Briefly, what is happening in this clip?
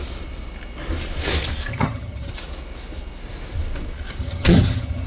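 Foil trading-card packs rustling and being squared up into a stack by hand, with scattered light taps and clicks.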